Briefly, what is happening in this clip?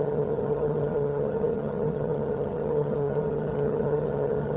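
Car driving along a paved road, heard from inside the cabin: steady road and running noise with a constant hum.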